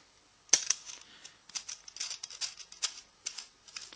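Stainless steel bolt being screwed by hand through a stack of stainless steel sink strainer plates: a string of irregular metallic clicks and scrapes as it works through the undersized holes.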